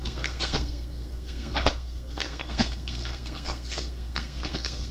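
Bible pages being leafed through: an irregular run of crisp paper rustles and flicks over a steady low hum.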